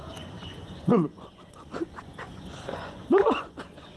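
A dog giving short barks: one about a second in, then two in quick succession near the end.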